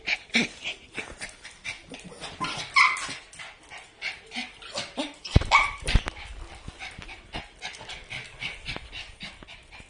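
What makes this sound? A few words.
dog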